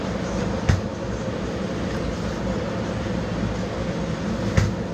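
Steady low rumble of background noise, with two sharp knocks about four seconds apart as a melon is handled and set down on a cutting board in a steel tray.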